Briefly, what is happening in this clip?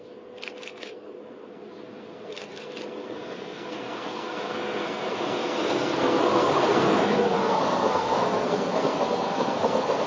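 ZSSK class 757 diesel locomotive hauling an express train toward and past the listener.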